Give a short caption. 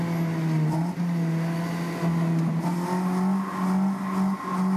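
Toyota AE86 Corolla's swapped-in Beams 3S-GE four-cylinder engine held at high revs while drifting, heard from inside the cabin, its pitch dipping briefly several times as the throttle is lifted and picked up again.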